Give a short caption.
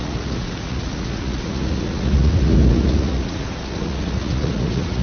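Thunderstorm: thunder rumbling over steady rain.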